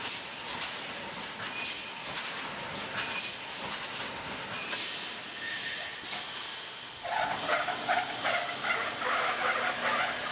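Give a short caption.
Automatic rebar mesh welding machine running: repeated sharp clacks and hiss as the welding heads fire across the mesh.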